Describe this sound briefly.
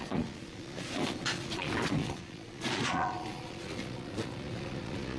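Boards, tools and metal gear clattering and scraping as they are laid on the plywood floor of a van's load space. There are repeated knocks throughout.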